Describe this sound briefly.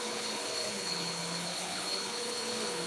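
Bagless upright vacuum cleaner running on carpet, its motor whine wavering up and down as it is pushed back and forth.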